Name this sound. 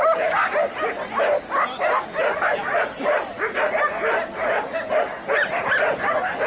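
dog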